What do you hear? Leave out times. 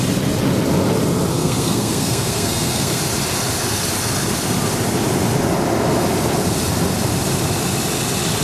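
Hot-air balloon's propane burner firing overhead, a steady loud rushing noise that runs on without a break.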